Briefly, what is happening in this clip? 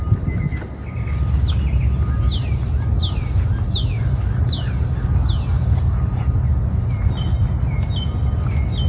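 A songbird singing outdoors.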